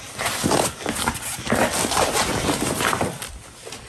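Handling noise of a nylon carry bag being pulled open and its plastic-wrapped contents touched: irregular rustles and soft knocks.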